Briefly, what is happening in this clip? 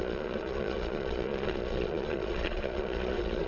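Steady rush of wind and road noise picked up by a bicycle-mounted camera while riding, with cars passing in the lanes alongside.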